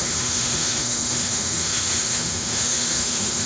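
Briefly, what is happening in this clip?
Vegetables and pork sizzling in a hot wok as they are stir-fried, over a steady hum.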